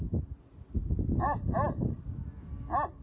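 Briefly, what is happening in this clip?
Dog barking.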